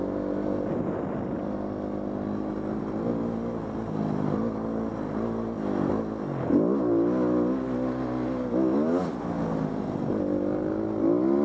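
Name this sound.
dirt bike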